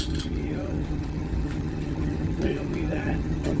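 A steady low hum under faint voices, with a few light clicks near the start and near the end as the plastic rocker frame is handled.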